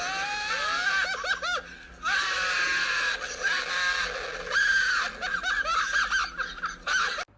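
A young man screaming and yelling in fright on a Sling Shot reverse-bungee ride, his voice wavering and sliding up and down in pitch, mixed with laughter. The sound cuts off abruptly near the end.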